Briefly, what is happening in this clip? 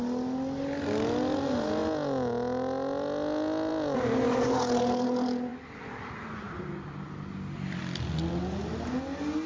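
Hyundai Genesis 3.8 V6 with a true dual catback exhaust and aftermarket air intake accelerating hard past, the exhaust note climbing in pitch in steps with short drops between.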